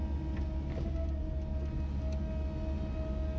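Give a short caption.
Cat 307E2 mini excavator's diesel engine running steadily under working load, heard from inside the cab, with a constant whine over the low drone as the machine digs and swings a loaded bucket.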